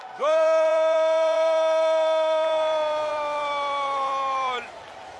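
A male Arabic football commentator's drawn-out goal cry: one long held shout of about four seconds, starting about half a second in, sinking slightly in pitch and breaking off abruptly. A short spoken word comes just before the end.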